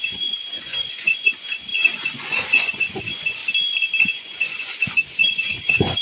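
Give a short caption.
Hiker's footsteps on a steep mountain trail.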